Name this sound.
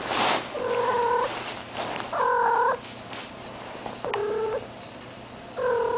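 cat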